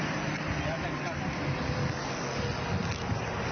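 Wind buffeting a phone microphone outdoors: a loud, steady rushing noise with low rumble and faint voices underneath, starting abruptly and cutting off just before the end.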